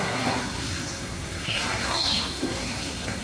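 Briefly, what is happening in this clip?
Birds calling outdoors, many short calls scattered through.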